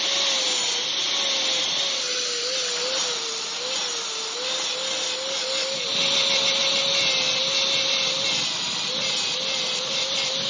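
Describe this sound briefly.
Angle grinder grinding the teeth of a steel gear, its motor whine wavering in pitch as the disc bites.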